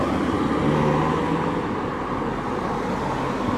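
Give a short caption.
Road traffic going by.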